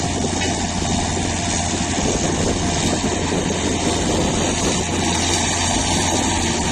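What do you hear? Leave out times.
John Deere 6630 tractor's diesel engine running steadily under load while it pulls a 4 m disc harrow through the field.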